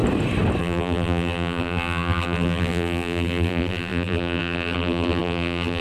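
Airbus A319 jet airliner's twin engines running loud and steady as it decelerates on the runway just after touchdown.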